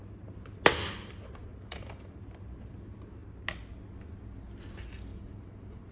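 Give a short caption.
The latches of a black plastic tool carrying case snapping open.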